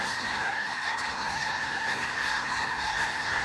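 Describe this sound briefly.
A huge flock of snow geese, blue-phase birds among them, calling overhead: a dense, unbroken din of high yelping calls.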